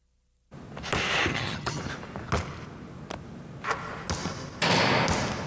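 A basketball being dribbled, with about seven sharp bounces at uneven spacing over steady background noise that starts about half a second in.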